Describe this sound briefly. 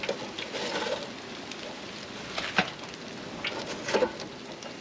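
Battered snapper frying in an electric deep fryer: a steady hiss of sizzling oil with fine crackles throughout, broken by a few sharp clicks.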